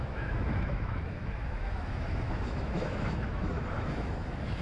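Motorbike riding noise: engines and road noise under a steady rumble of wind on the microphone.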